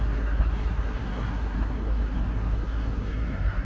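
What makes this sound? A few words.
vehicle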